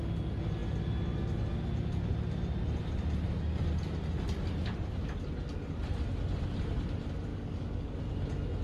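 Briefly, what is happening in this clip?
Onboard sound of a MAN 18.240LF single-deck bus under way: its six-cylinder diesel engine runs steadily and the note rises and falls slowly with speed.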